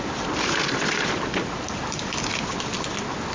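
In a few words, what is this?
clicks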